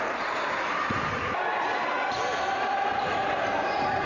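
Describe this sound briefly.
Basketball dribbled on a wooden gym floor, with indistinct voices of players and spectators in the echoing gym.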